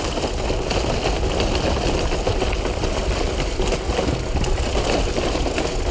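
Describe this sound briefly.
Loaded mountain bike rolling along a narrow unpaved trail.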